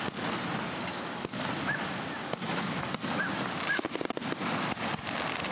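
Aerial fireworks display: separate shell bursts going off every second or so, with a rapid run of crackling pops about four seconds in.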